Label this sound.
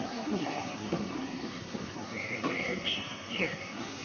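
bird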